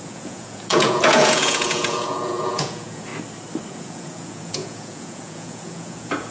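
Metal clatter at a brake-shoe riveting machine. About a second in come a few sharp knocks and a ringing metallic rattle that fades over about a second and a half. A single click follows, then a few light metal clicks.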